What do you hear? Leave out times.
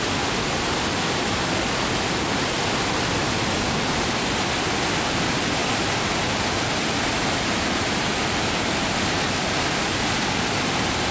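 Muddy river in flood rushing past close by, a loud, steady wash of turbulent water with no break.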